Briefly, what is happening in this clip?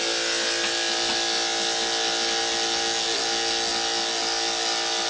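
Electric dog grooming clippers with a number 7 blade running steadily as they trim fur around a Yorkshire Terrier's rear, a continuous even hum.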